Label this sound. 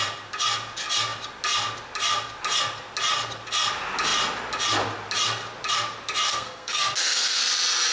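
metal file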